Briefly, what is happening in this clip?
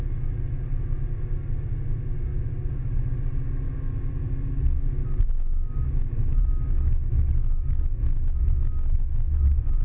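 Diesel engines of Caterpillar hydraulic excavators running with a steady low rumble.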